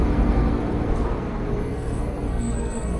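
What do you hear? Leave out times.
City street traffic.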